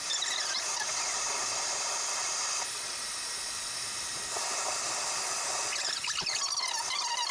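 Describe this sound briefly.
Heat gun running, blowing hot air onto a Delta shower mixing valve's brass body to expand the metal and loosen a cartridge stuck by calcium build-up. A steady rush of air with a wavering high-pitched whistle over it, louder in stretches.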